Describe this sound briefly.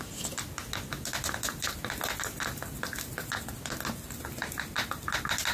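Close-up hand work on model scenery.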